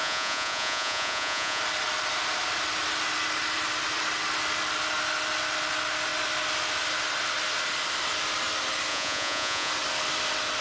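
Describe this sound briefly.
An engine idling steadily: a constant mechanical drone with a few held tones over a broad hiss, unchanging throughout.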